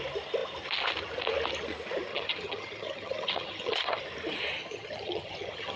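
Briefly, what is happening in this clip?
Reef aquarium water trickling and splashing steadily.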